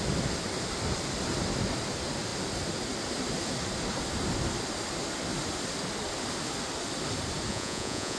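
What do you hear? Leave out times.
Pozo de los Humos waterfall, a heavy flow of water plunging down a rock face into a pool: a steady, loud rushing, with some uneven low rumble.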